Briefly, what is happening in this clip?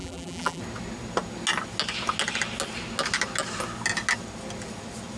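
Sharp clicks and taps of hands working on plastic mortar tubes in a wooden rack. An irregular run of clicks comes first.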